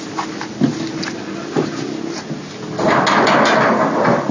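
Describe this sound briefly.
A few scattered knocks.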